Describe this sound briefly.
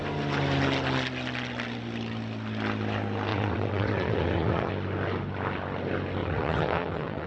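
A P-51D Mustang and an F-16C flying past in formation.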